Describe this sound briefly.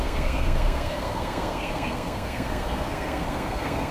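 Small birds chirping in short, scattered calls over a low rumble of wind on the microphone.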